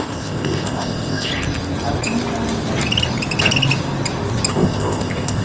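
Budgerigars chirping softly, a few short high chirps around the middle, over faint clicks of beaks nibbling leafy greens.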